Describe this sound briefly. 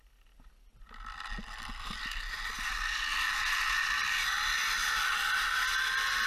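Zipline trolley pulleys running along a steel cable under a rider's weight, with wind buffeting the microphone.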